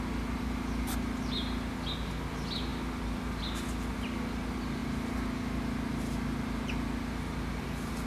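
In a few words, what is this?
ambient noise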